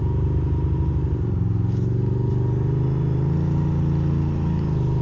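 Ducati Monster 620's air-cooled L-twin engine running under the rider in city traffic, the pitch rising about a second in as it pulls away, then easing off near the end.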